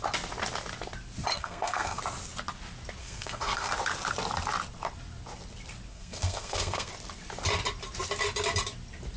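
Small plastic Perler beads clicking and rattling against each other and a container, in three clattering bursts.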